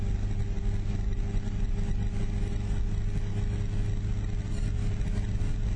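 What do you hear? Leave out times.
Car cruising at a steady motorway speed, heard from inside the cabin: an even engine drone over tyre and road noise.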